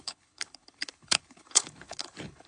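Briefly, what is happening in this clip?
Irregular clicking and light metallic rattling of an old bicycle spoke being worked into a car's plastic rear seat-release latch, metal tapping and catching on plastic.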